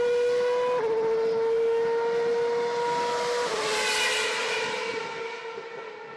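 2012 Formula 1 car's 2.4-litre V8 at high revs, the pitch creeping up and then dropping sharply at two upshifts, about one second and nearly four seconds in. After the second shift the sound fades steadily as the car pulls away.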